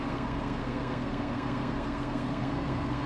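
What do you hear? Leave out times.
Steady background hum and hiss with no distinct event.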